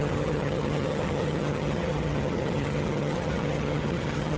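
Steady beach ambience: a wash of surf and wind rumble on the microphone, with a faint steady low hum running under it.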